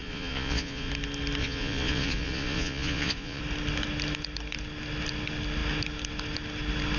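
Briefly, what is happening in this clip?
Sport motorcycle engine running at a steady cruise, a continuous hum whose pitch creeps slightly upward, over constant wind rush on the microphone with frequent crackles.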